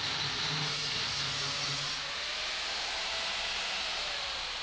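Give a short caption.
A power tool working on metal: a steady gritty hiss over a motor whine.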